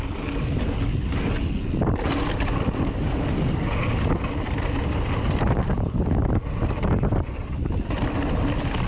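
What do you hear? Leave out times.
Mountain bike riding fast down a dirt forest trail: wind on the microphone and the rumble and rattle of tyres and frame over the ground.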